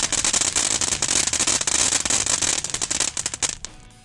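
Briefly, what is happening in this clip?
Black Cat Energizer ground-fountain firework burning: a steady hiss of spraying sparks with dense, rapid crackling.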